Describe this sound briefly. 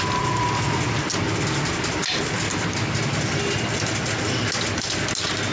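Light metallic clicks and taps as the Karizma R gearbox's shift forks and shift drum are handled and seated among the gear shafts, over a steady low background hum.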